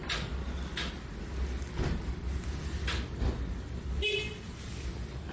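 Low street-traffic rumble with a few light clicks and a soft knock, then a short vehicle horn toot about four seconds in, the loudest sound.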